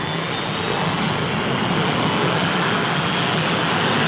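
Jet aircraft on its take-off run, its engine giving a steady rushing noise that grows a little louder about a second in, with a faint high whine sliding slightly down in the first second.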